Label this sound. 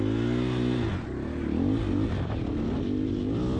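motorcycle engine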